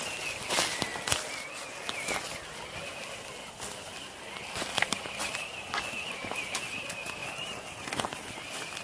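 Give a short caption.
Electric motor and gear whine of RC scale crawlers driving over logs and dry leaves, a thin wavering whine rising and falling with the throttle, mixed with crunching leaves and footsteps.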